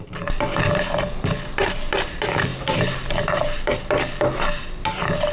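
Wooden spatula stirring mustard and fenugreek seeds as they dry-roast in a nonstick pan, the seeds scraping and rattling with many short sharp clicks.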